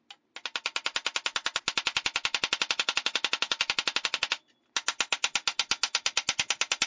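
Rapid, evenly spaced hammer blows, about ten a second, driving a wooden dowel blank through a steel dowel plate. They come in two runs with a short pause just before the midpoint.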